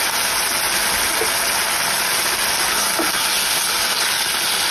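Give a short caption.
Broccoli and tomato sauce simmering in an open pan, a steady bubbling hiss.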